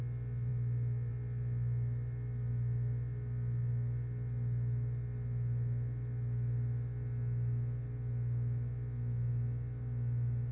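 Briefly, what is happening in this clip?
Armstrong Air heat pump package unit running in defrost with its outdoor fan stopped.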